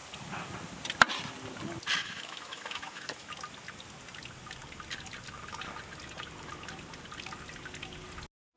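Thick goat-trotter nahari gravy dripping and trickling off a ladle back into the pot, with small ticks and taps. One sharp knock, the loudest sound, comes about a second in, and the sound cuts off just before the end.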